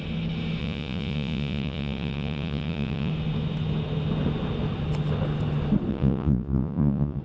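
A steady low hum of highway traffic and a continuous high insect buzz. About five and a half seconds in, loud bumping and rustling of the camera being handled as a lens hood is fitted, and the buzz cuts off.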